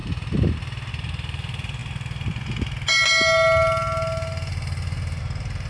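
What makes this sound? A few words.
ding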